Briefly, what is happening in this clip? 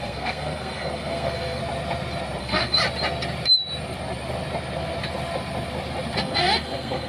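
Heavy earthmoving machinery running steadily.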